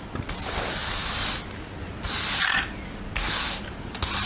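Push broom sweeping wood splinters across a concrete slab, in several separate scraping strokes about a second apart.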